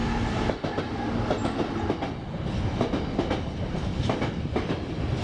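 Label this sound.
freight train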